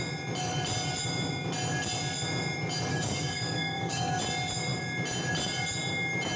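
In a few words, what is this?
temple bells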